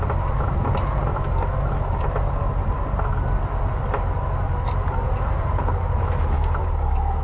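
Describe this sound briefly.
Off-road 4x4 driving slowly along a rutted dirt track: a steady low engine drone, with scattered short knocks and rattles from the body as it rides over the bumps.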